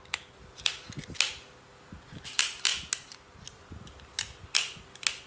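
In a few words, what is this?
mechanism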